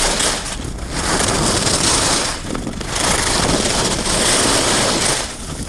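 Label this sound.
skiing wind noise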